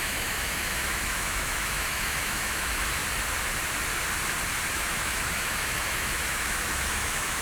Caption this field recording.
short walk around fountain at Novi trg, Ljubljana. water sounds reflecting on things and walls around the fountain. weekday morning, not many people around. (Sony PCM D50, DPA4060)